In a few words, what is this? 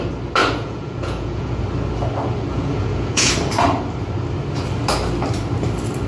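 battery rack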